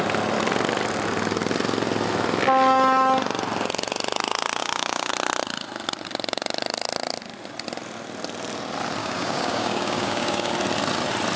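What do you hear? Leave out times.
Racing ride-on lawn mower engines running and revving, their pitch rising and falling as they accelerate.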